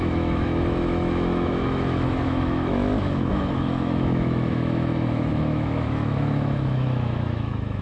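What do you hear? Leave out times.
KTM motorcycle engine running under way as the bike is ridden, its note rising and falling a little with the throttle.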